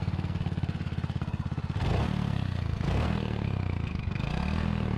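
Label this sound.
motorcycle engine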